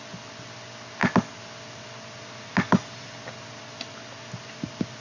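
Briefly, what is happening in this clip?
Computer mouse button clicking: three quick pairs of clicks and one single click, as wires are placed in a schematic editor.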